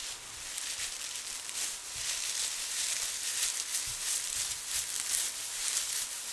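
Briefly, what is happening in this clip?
Shredded gift filler rustling and crinkling as handfuls are pulled out and handled.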